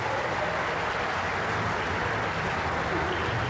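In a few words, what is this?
whip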